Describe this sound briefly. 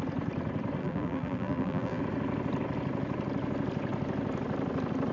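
Small river boat's motor running steadily under way, with an even, rapid pulsing beat.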